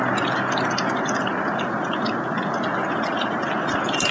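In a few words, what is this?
ambient noise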